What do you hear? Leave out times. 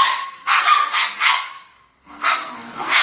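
A chihuahua and a white spitz play-fighting, giving rough growls and barks in two long spells.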